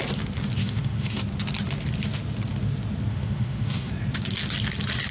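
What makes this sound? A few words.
card pack wrapper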